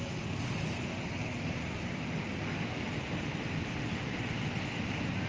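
Steady outdoor background noise, a low rumble with a band of hiss above it, broken by one sharp click near the end.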